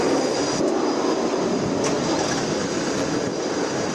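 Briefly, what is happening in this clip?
Jet aircraft noise on a carrier flight deck.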